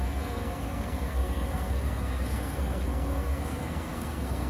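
Excavator's diesel engine running steadily while it works a vibratory pile-driving hammer: a continuous low rumble with a faint steady whine above it.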